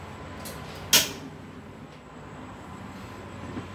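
One sharp click about a second in from the gas wok stove as it is worked by hand, over a steady low hum.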